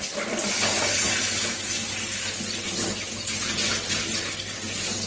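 Kitchen tap running steadily into the sink, starting suddenly just after the start, with a low steady hum underneath from about half a second in.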